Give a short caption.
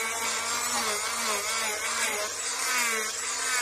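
Small electric angle grinder with a sanding disc, sanding the rough outer shell of a buffalo horn. Its motor whine keeps dipping and rising in pitch as the disc is pressed on and eased off the horn.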